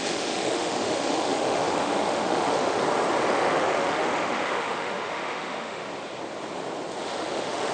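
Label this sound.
ocean waves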